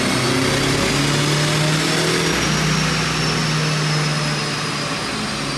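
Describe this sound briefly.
Turbocharged Honda City i-VTEC engine running under load on a dyno during tuning, heard from inside the cabin.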